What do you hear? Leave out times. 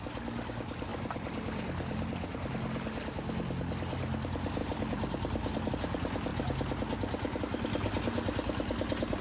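Farm tractor's diesel engine running under load with a fast, even pulsing, towing a laden trailer through floodwater, with water churning around the wheels.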